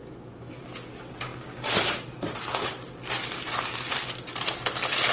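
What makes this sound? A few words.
aluminium foil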